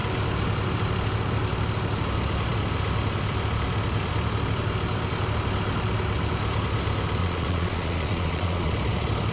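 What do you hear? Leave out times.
Telehandler's diesel engine running steadily as it lifts a lumber load off a flatbed trailer.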